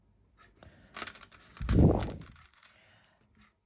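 Small plastic LEGO pieces handled and pressed together: a few light, sharp clicks, one about a second in and one near the end. The loudest sound is a dull, low noise lasting under a second about two seconds in.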